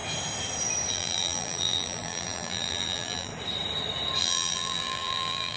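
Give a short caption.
Intermodal freight train of container and trailer cars rolling past, the wheels squealing in several high-pitched tones that shift and fade in and out over the steady rumble of the cars.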